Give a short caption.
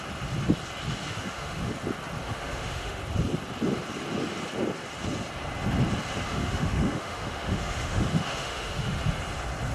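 Case IH Axial-Flow 9230 combine harvester running under load while cutting wheat: a steady mechanical drone with a thin high whine on top. Gusts of wind buffet the microphone with uneven low rumbles.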